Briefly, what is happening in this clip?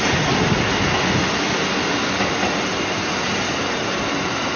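JR East E235 series 1000 electric multiple unit passing, its wheels running steadily over the rails.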